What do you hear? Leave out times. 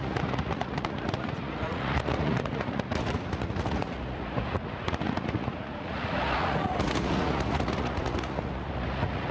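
Professional aerial fireworks display in a heavy barrage, many shells bursting at once: rapid, overlapping bangs and pops with no let-up.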